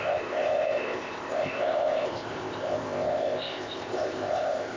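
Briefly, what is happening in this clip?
Spotted dove cooing.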